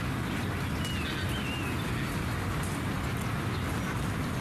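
Steady outdoor background rumble with a short wavering bird chirp about a second in and a few faint clicks.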